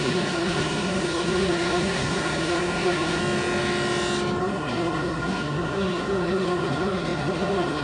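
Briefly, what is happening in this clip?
Grizzly G0458Z open-end drum sander running with a steady whine.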